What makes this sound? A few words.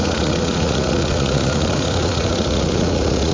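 metal shear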